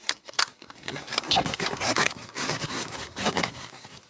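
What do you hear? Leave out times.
An AR-15 carbine being loaded: metallic clicks and scraping as the magazine goes in and a round is chambered.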